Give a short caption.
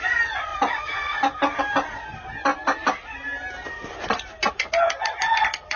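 Gamefowl chickens clucking and calling, with rapid runs of short clucks and a rooster crowing now and then.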